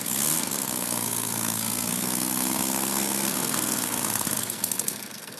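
Kolm 150cc three-cylinder inline engine in a large-scale RC P-51 Mustang running steadily with its propeller turning, then fading and dying out over about a second near the end as it runs out of fuel.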